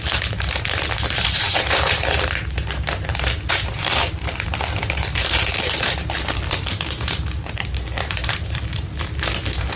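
Plastic wrapper of an ice cream sandwich crinkling as it is handled and opened, louder in two spells, around one and a half seconds in and around five and a half seconds in.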